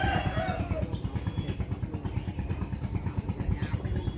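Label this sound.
rooster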